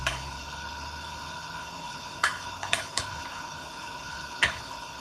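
Light clicks and taps of a utensil against a baking pan as cream is spread over cookies, about five in all, the sharpest about two and a half seconds in and near the end, over a steady faint hum.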